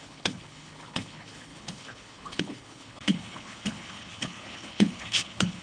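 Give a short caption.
Bread dough kneaded and rounded into balls by hand on a floured cloth.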